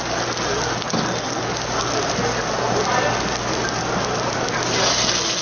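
Sliced onions sizzling on a hot flat-top griddle, a steady frying hiss, with a brief tap of metal tongs about a second in. The sizzle grows louder near the end.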